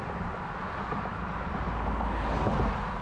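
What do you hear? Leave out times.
Wind and road noise from a bicycle riding along a highway shoulder, with motor vehicles passing in the next lanes.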